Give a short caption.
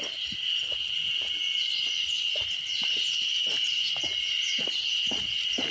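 Insects droning steadily in one high-pitched chorus.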